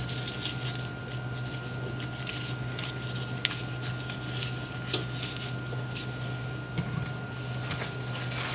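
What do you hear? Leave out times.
Soft, scattered clicks and rustles as gloved fingers separate red onion rings and drop them onto a pizza, over a steady low hum.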